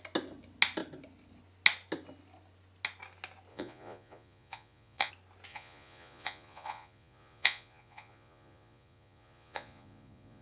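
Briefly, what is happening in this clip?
Metal spoon clicking and knocking against a jug as thick blended milkshake is spooned out of it.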